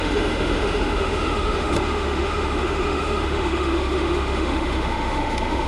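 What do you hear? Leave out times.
Triumph Tiger 800 XC's three-cylinder engine running at low revs as the bike rolls slowly down a rough track, its pitch rising and dipping slightly with small throttle changes.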